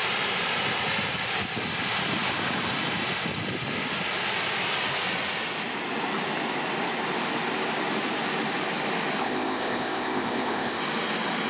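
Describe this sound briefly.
Waterfall rushing, a steady roar of falling water, with lake water washing at its foot.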